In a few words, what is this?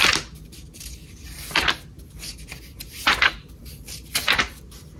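book pages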